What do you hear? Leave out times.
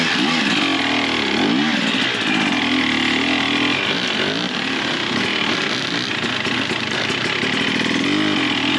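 KTM XC 300 TBI two-stroke dirt bike engine revving up and down in short, uneven bursts of throttle at low speed.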